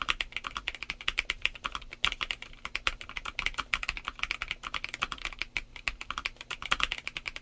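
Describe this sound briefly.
Continuous fast typing on a Monsgeek M2 mechanical keyboard with a polycarbonate plate, Domikey Astronaut linear switches and Domikey Fading Cherry-profile keycaps: a dense, unbroken stream of keystrokes.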